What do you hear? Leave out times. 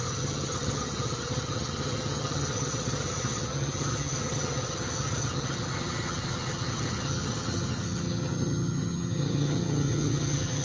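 Electric angle grinder with an abrasive disc running steadily with a constant whine, grinding a stainless steel pipe.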